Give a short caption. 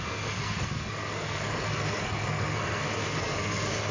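New Holland CX860 combine harvester threshing wheat: a steady drone of its engine and threshing machinery, with a strong low hum under a constant rushing noise.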